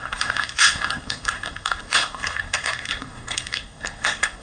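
Scattered sharp clicks and light knocks of hard plastic as a vintage 1980s M.A.S.K. Raven toy car is handled and its movable parts worked, with a cluster of clicks near the end.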